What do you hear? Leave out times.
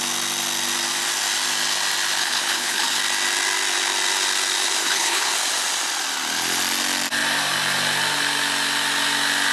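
Electric jigsaw with a narrow, fine scroll blade cutting curves through marine plywood.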